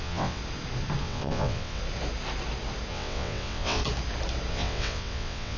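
Hands sectioning and handling long hair, with a few light clicks and taps and one sharper click about three and a half seconds in, over a steady low hum.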